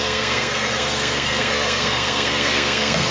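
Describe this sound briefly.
Steady drone of running machinery: an even hiss with a constant low hum, unchanging throughout.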